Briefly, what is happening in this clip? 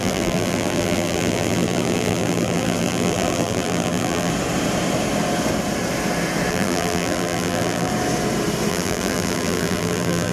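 A CLAAS Jaguar 880 forage harvester chopping standing maize and blowing the chopped silage into a tractor-drawn trailer: a loud, steady engine drone with a rushing hiss, mixed with the tractor running alongside.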